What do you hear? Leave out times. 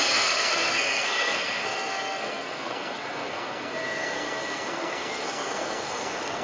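Tobu Ryomo limited express electric train pulling out of the platform and running away slowly, its wheels squealing in high tones.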